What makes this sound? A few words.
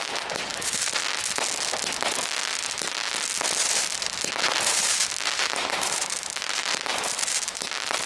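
fireworks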